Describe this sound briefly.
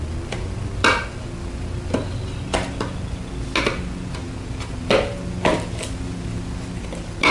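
Scattered sharp metallic clicks and clinks of a screwdriver prying and tapping at the metal base plate of an electric hot-water pot, with the pot being handled.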